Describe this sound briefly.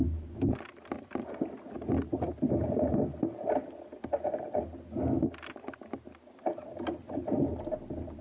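Sea water slapping and gurgling against a kayak's hull in irregular splashes and knocks.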